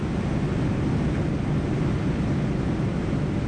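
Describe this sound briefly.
Steady cabin noise of a Boeing 787-9 in flight: the engine and airflow roar heard from a window seat over the wing.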